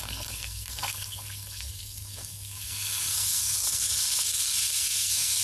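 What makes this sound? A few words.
bath bomb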